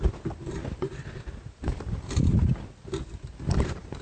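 Antique hand-cranked breast drill boring into wood with a one-inch spade bit: faint, irregular scraping of the bit cutting and the gears turning. There are two louder scrapes, one about two and a half seconds in and one near the end.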